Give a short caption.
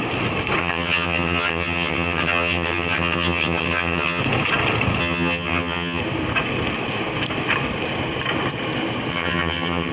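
Cruiser bicycle's tyres rolling over a gravel trail strewn with dry fallen leaves: a continuous crunching and crackling full of small clicks.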